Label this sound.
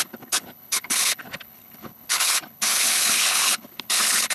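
electric screwdriver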